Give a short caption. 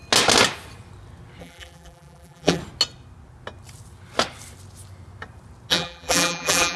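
Hammer blows on a valve guide driver tool, driving a new exhaust valve guide into a Briggs and Stratton engine's preheated aluminium block.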